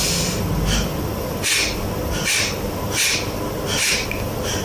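Kapalbhati breathing: a deep inhale, then short, forceful exhalations expelled through the nose, about one every three quarters of a second, four strong ones with a fainter one before and after.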